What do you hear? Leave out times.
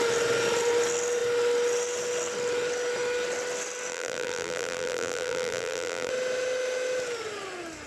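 Ikon electric hand mixer running, its beaters whisking eggs and sugar in a stainless steel bowl: a steady motor whine with beater whir, steady in pitch.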